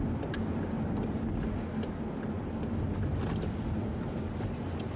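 Car's turn-signal indicator clicking at an even pace, about two or three clicks a second, over low engine and road rumble heard inside the cabin while the car slows to turn.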